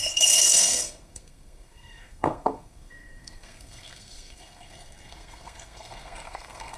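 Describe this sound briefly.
Water poured from a clay jug into a glass bowl of dried beans.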